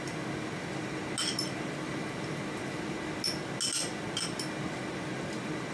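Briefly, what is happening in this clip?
Metal fork clinking against a glass bowl of beaten egg as it is dipped for egg wash. The light clinks come singly or in pairs, scattered through.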